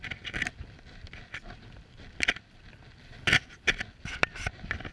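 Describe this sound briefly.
Irregular crunching, clicking and scraping of footsteps and camera-handling knocks over icy, slushy cobblestones.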